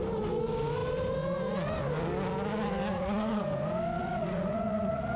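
Citroën C3 WRC rally car running at speed, its turbocharged four-cylinder engine mixed with tyre noise on loose ground. Over it, the whine of an FPV drone's motors, rising and falling in pitch as the drone chases the car, dipping briefly near the end.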